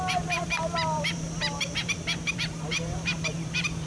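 Black-winged stilts calling: a fast run of sharp, yelping notes, about five a second, with some lower sliding calls mixed in near the start.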